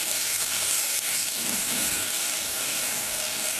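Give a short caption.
Minced herbs and chili sizzling in hot coconut oil in a small stainless steel pot.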